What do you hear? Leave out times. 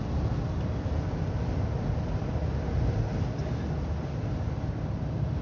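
Steady engine and tyre noise of a road vehicle being driven, a continuous low rumble with no sudden events.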